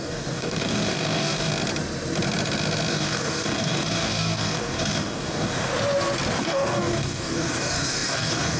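Ford F-150 pickup's engine running at low speed while the truck crawls over steep slickrock, with a few short higher-pitched squeaks about five and a half to six and a half seconds in.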